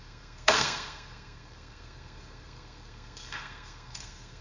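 Pneumatic upholstery stapler firing once about a second in: a sharp crack with a short hiss of exhaust air that dies away quickly. Two fainter, shorter bursts follow near the end.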